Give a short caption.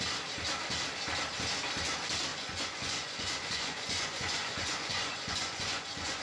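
Motor-driven chilli-grinding (chutney) machine running steadily, churning red chilli into paste in its bowl with a fast, even, rhythmic grinding noise.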